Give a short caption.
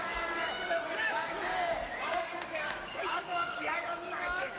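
Many voices shouting over one another throughout: the crowd and cornermen yelling during a kickboxing bout. Sharp smacks of kicks and punches landing cut through now and then.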